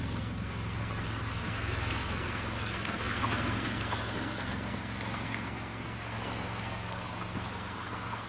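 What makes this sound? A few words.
stream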